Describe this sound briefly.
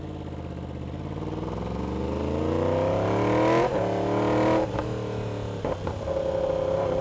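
2016 Yamaha R1's crossplane inline-four through an aftermarket exhaust, accelerating from a stop up through the gears.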